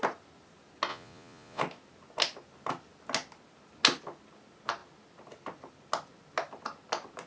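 Silicone pop-it fidget toy having its bubbles pushed through one at a time, each giving a single sharp pop. The pops come about two a second, a little faster in the second half.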